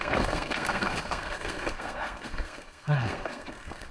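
Irregular clatter and knocks of a mountain bike rattling down a steep, rocky trail, with a short low voice sound about three seconds in.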